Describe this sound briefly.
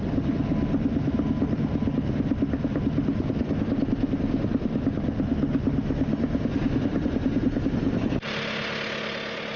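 Bulldozer's diesel engine running steadily, heard close up from the operator's seat as the machine works.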